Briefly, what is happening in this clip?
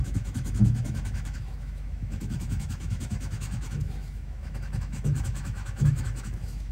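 Black Leo&Leo Carbon Line wax-core colored pencil rubbing on paper in short strokes, filling in a small area under a little pressure. Faint.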